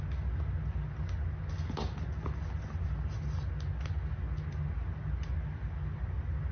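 Light handling of a jewellery box and a velvet necklace display insert: soft rustling and a few small clicks, the sharpest about two seconds in, over a steady low hum.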